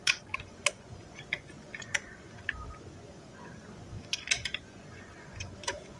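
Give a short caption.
Scattered faint clicks and light taps of small plastic parts as a toy steam locomotive is handled and fitted together.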